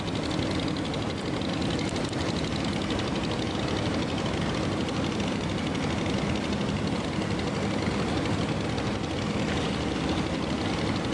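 Loud, steady rushing of a river flowing over rocks.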